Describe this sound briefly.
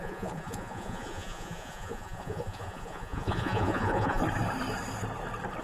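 Scuba breathing through a regulator underwater.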